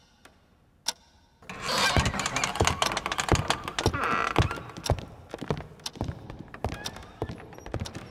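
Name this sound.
footsteps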